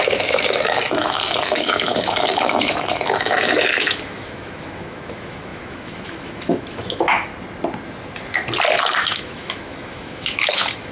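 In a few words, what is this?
pouring water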